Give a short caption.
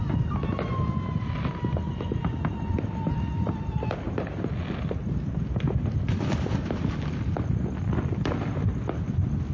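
Fireworks going off all around: a continuous low rumble of many distant bangs, with sharper, nearer pops and cracks scattered throughout.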